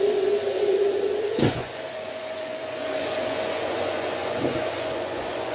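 Vacuum cleaner running steadily with a rush of air and a constant motor whine; a sharp knock about one and a half seconds in, after which the whine steps up to a higher pitch and holds there.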